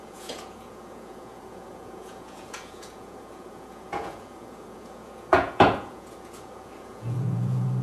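Tarot cards being handled and laid down on a table: a few soft taps, then two louder knocks close together about five and a half seconds in. Near the end a low steady hum starts.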